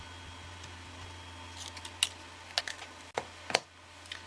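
An ink pad being dabbed onto a thin metal cutting die to ink it: faint pats at first, then a few sharp taps and clicks from about two seconds in, the sharpest just before the end. A steady low hum runs underneath.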